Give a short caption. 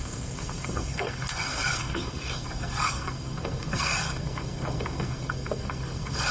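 Spinning reel cranked in short bursts with pauses between, a stepped jig retrieve.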